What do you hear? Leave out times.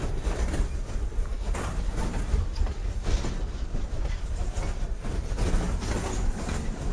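Mixed freight train cars (boxcars, covered hoppers and centerbeam flatcars of lumber) rolling past at speed: a steady rumble of steel wheels on rail with a run of clicks as the wheels cross rail joints.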